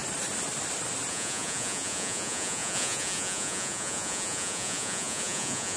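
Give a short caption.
Petrol brush cutter engine running flat out by itself straight after starting, racing at high revs with a steady high-pitched scream.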